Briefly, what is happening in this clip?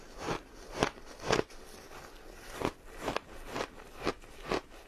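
Close-miked crunching as a person bites and chews a block of packed, dyed shaved ice.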